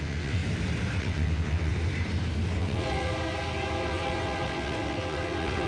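Freight train of covered hopper cars rolling past close by: a loud, steady rumble of wheels on rail. The low rumble eases about halfway in, and a steady tone of several pitches joins it and holds.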